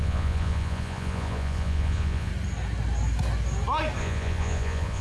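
A volleyball being hit by hand twice, two sharp smacks about two seconds apart, with a short shout between them. A steady low rumble runs underneath.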